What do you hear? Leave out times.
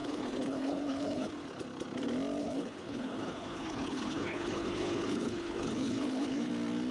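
Two-stroke dirt bike engine under way, its pitch rising and falling as the rider rolls on and off the throttle.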